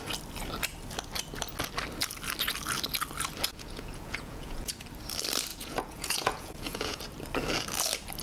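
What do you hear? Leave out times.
Close-miked eating sounds: crunching bites and chewing of shrimp and crisp green mango, with a dense, continuous run of crisp crackles.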